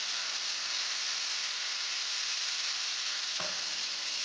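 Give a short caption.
Chicken pieces sizzling in hot oil in a pan, a steady frying hiss.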